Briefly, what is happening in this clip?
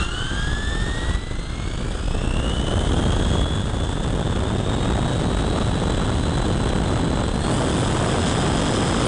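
Brushless electric motor of a 10s-powered 1/8 RC buggy (a Neu 1521), heard from a camera on the car.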